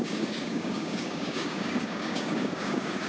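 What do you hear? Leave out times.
Freight train of open-top steel wagons rolling past close by: a steady rumble of wheels on rail with a run of clickety-clack from the wheels crossing rail joints.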